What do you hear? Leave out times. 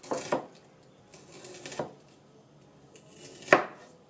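Sliced onions frying in hot oil in a frying pan.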